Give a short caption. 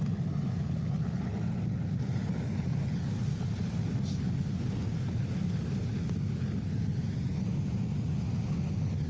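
Small lahar (volcanic mudflow) rushing down a rocky channel.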